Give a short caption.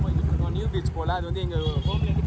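Royal Enfield Bullet motorcycle's single-cylinder engine running steadily under way, heard from on the bike, with its even low pulsing beat.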